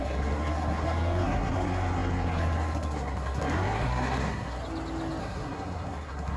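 Diesel engine of a heavy wrecker tow truck running with a deep low rumble. It revs up about three and a half seconds in as black smoke puffs from the exhaust stack, then drops back to a quieter steady idle.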